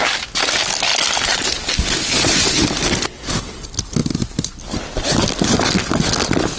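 Fabric of an insulated ice-fishing tent and its floor rustling and crinkling as it is handled, pulled and smoothed by hand. The noise runs on continuously, quieter for a moment about halfway through.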